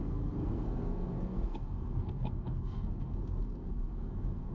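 BMW M140i's turbocharged 3.0-litre straight-six running under way, heard inside the cabin as a heavy low engine and road rumble. A few short sharp clicks come about two seconds in.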